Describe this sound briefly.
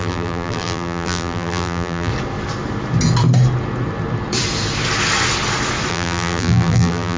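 Hot caramel sizzling and bubbling in a stainless steel pan as sugar syrup is spooned in and stirred with a silicone spatula.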